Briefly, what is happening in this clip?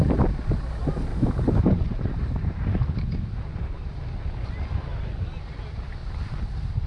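Wind rumbling on the microphone out on open water.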